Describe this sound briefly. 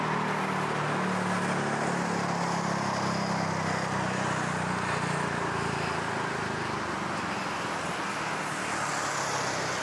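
Street traffic: a vehicle engine runs low and steady.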